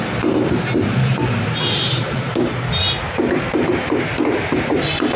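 Butcher's cleaver chopping goat meat into small pieces on a wooden log block: a quick run of chops, a few a second, with a brief lull in the middle.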